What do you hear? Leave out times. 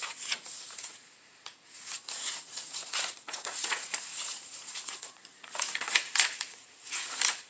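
Paper and card pages of a handmade junk journal being turned and handled.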